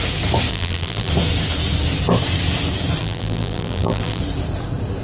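Stir-fried bitter melon sizzling faintly in the wok, the hiss fading away over a few seconds, with a few light knocks, the loudest about two seconds in.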